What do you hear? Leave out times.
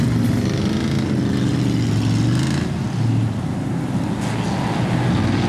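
Engines of several rear-wheel-drive ice-racing cars revving hard, their pitch rising and falling again and again as they accelerate and lift through the corners, several engines overlapping.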